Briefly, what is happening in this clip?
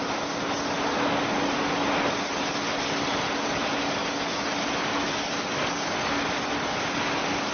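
Techduc BL1-H brake lathe running with a disc rotor mounted: a steady hum under a constant hiss.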